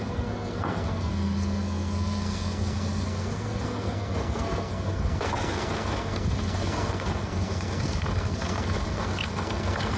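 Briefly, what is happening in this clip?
John Deere 270C LC excavator's diesel engine running steadily under hydraulic load, its pitch dipping and rising as the arm works, while the bucket tears into an old wooden barn.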